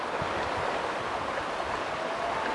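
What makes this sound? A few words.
loon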